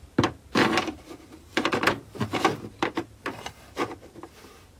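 Light clicks, taps and scrapes of plastic dolls and toy dollhouse furniture being moved by hand, with a few short rustling scrapes between the clicks.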